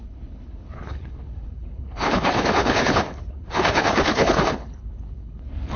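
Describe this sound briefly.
A car tyre rolling over a wrapped packet of Oreo cookies.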